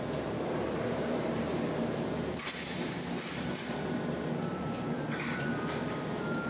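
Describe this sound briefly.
Steady, loud drone of shop machinery with clanks of steel frame members being handled and fitted on a jig.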